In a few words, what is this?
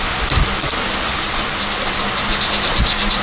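sandpaper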